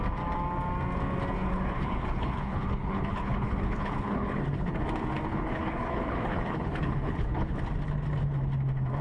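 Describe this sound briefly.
Rally car engine heard from inside the cabin, running hard at high revs on a dirt stage. Its pitch drops and climbs again at several gear changes, over a steady rush of tyres and gravel.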